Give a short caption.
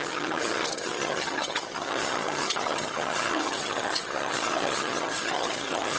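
Platen letterpress printing press running, its moving parts clattering in a steady repeating rhythm as sheets are hand-fed for debossing.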